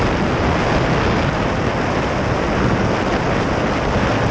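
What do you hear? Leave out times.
Wind rushing over the onboard camera's microphone and wheels rumbling on asphalt as an engineless soapbox car coasts downhill.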